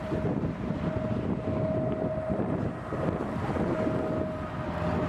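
Strong wind buffeting the microphone, gusty and uneven. Underneath it a faint steady high tone holds, sliding slightly lower near the end.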